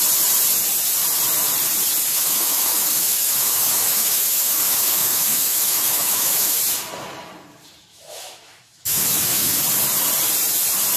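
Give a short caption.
Yokiji 120 paint sprayer's gun spraying paint in a loud, steady hiss.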